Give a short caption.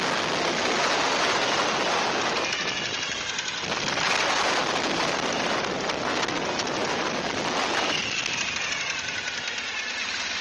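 Wind rushing over the microphone of a moving Ural sidecar motorcycle.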